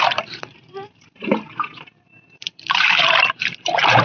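Water poured from a glass into a bucket of frothy mustard-cake fertiliser liquid to thin it, splashing in short bursts. The last splash, just before the end, is the heaviest.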